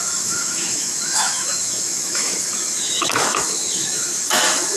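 Covered pot of chicken and potatoes cooking on a gas burner, with a steady hiss of sizzling and steam under the glass lid. Three or four sharp clinks and knocks come in the last two seconds, the loudest near the end.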